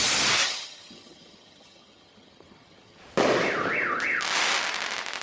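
Dynasty Goliath firework rocket launching with a rushing hiss of about a second, then about three seconds later a sudden loud burst followed by crackling. A tone warbling up and down sounds over the burst.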